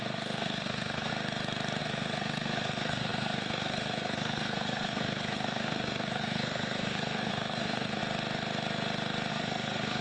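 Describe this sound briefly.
MTD riding mower's small gasoline engine running steadily. It is left running to clear a carburetor the owner believes is gummed up.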